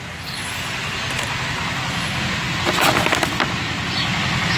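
Low, steady engine hum of a motor vehicle running, growing slowly louder, with a quick run of sharp clicks about three seconds in.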